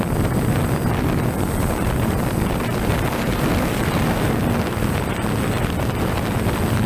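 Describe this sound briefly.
Steady wind rushing and buffeting on the microphone, with a faint steady high-pitched whine above it.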